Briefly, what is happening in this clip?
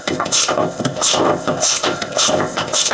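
Ratcheting wrench clicking in quick runs as the nut is run down onto the new stabilizer link's stud.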